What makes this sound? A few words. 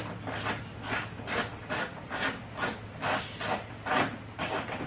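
ratchet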